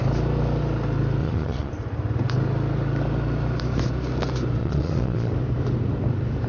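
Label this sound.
motorcycle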